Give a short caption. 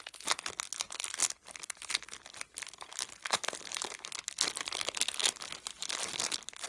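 Thin clear plastic piping bag crinkling and tearing as it is pulled and peeled away from soft clay slime by hand. It starts as scattered small crackles.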